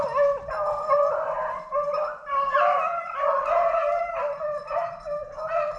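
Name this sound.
hound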